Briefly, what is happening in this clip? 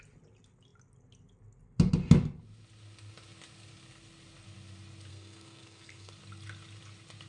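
Kitchen tap water running into a sink and splashing over raw fish steaks in a stainless steel colander as they are rinsed, with several knocks and clatters.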